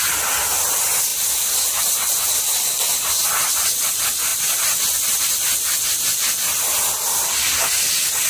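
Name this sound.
hose spray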